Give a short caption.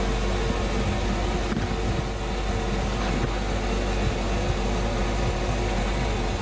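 Vacuum cleaner motor running steadily with a hum.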